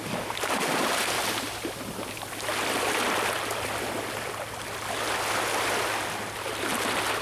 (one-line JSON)
{"title": "Göynük, Unnamed Road, Kemer/Antalya, Турция - The sound of the sea in the morning recorded next day", "date": "2021-07-14 06:04:00", "description": "The sound of the sea in the morning recorded next day with Zoom H2n", "latitude": "36.67", "longitude": "30.57", "altitude": "6", "timezone": "Europe/Istanbul"}